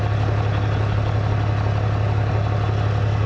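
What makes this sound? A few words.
engine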